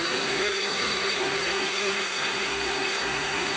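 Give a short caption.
Milwaukee M12 DE dust extractor running on auto as an M12 drill bores a hole: a steady motor and fan sound with a high whine, sucking up the drilling dust.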